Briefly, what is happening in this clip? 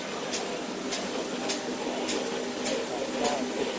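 Automatic spiral paper tube machine making toilet paper roll cores, running steadily: a continuous mechanical hum with a few steady tones and a regular, evenly spaced clicking.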